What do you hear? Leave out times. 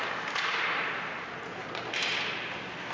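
Ice hockey play in a rink.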